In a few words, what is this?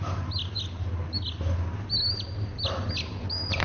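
chick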